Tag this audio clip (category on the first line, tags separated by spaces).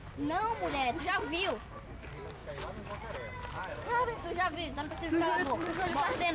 Soundscapes > Nature
crowd children amazon nature brazil INPA soundscape sound-studies manaus amazonas walla brasil field-recording birds